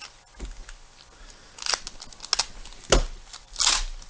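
Foil wrapper of a trading-card pack being torn open and crinkled, in a few short rips in the second half.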